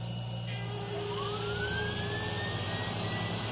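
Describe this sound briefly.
Separately excited DC traction motor of a 1982 UM Electrek revving up over a steady low hum.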